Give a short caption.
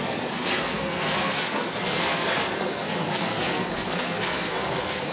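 Inside a 1906 John Stephenson-built wooden streetcar running along its line: a steady rumble of wheels on the rails, with frequent clicks and rattles throughout.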